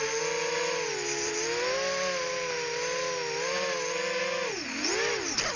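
Brushless motors (Racerstar 2205 2300KV) and KingKong 5040 three-blade props of a ZMR250 FPV racing quadcopter, heard up close from its own camera, whining steadily with the pitch wavering as the throttle changes. Near the end the pitch drops sharply twice and the whine cuts off as the quad comes down on the grass.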